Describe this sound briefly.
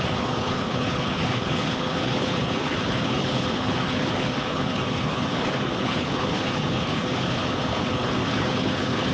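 Electric motor and propeller of an FPV model aircraft running steadily in flight, heard from on board: a steady multi-pitched whine over an even hiss of rushing air.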